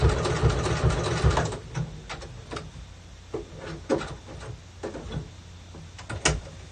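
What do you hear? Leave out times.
Sewing machine running fast, stitching an appliqué letter onto a towel with a rapid, even rhythm.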